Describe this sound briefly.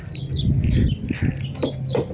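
Small birds chirping in short, repeated calls over a steady low hum.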